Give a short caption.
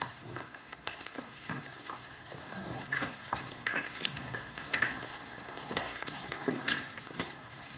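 Four eggs frying in a non-stick pan on medium heat, sizzling steadily with sharp pops and crackles scattered throughout.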